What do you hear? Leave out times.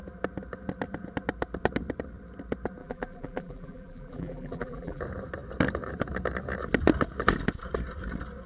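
Steel spring-tine cultivator with ring crumbler rollers rattling and clanking as it is dragged through soil, heard close up from its own frame, with the Zetor tractor's engine running underneath.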